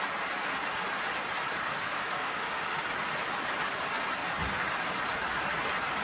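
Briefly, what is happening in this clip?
Steady rain falling, an even hiss with no change in strength.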